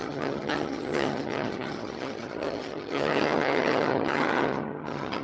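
Freight train's wagons rolling on the track, the wheels clattering over rail joints in a run of clicks. It is loudest a little past halfway, then dies away near the end.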